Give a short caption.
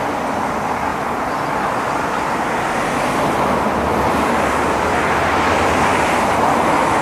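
A steam-hauled goods train rolling past, with a steady noise of wagon wheels on the rails.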